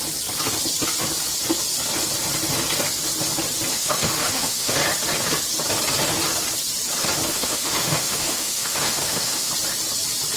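Kitchen tap running steadily into a sink, with irregular splashing and scrubbing as a sponge-tipped bottle brush works in a basin of water.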